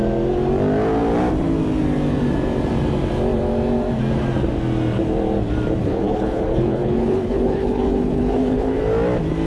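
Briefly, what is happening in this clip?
2018 Yamaha R1's crossplane inline-four engine under way, its pitch climbing and dropping repeatedly as it pulls through the gears and backs off.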